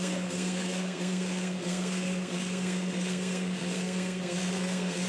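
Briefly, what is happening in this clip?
Noodle-making plant machinery running: a steady hum with a whirring, rattling noise over it.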